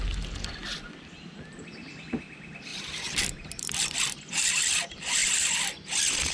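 Fishing reel ratcheting with a short run of fast, even clicks, followed by a series of louder rushing noises in bursts with short gaps.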